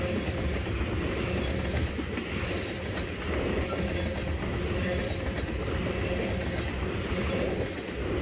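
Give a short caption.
Railroad tank cars of a freight oil train rolling past close by: a steady rumble of steel wheels on rail with a rhythmic clatter as the trucks pass over the track.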